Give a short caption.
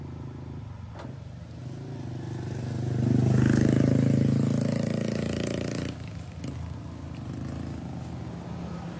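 Kubota DC70 combine harvester's diesel engine running steadily.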